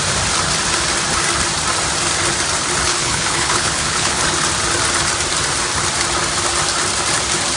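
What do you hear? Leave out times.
Heavy downpour.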